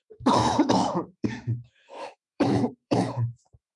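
A man coughing and clearing his throat in a run of about six short bursts, the first two the loudest.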